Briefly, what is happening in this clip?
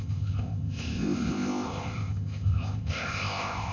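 Robert Marples spokeshave with a freshly honed blade shaving a wooden spoon handle.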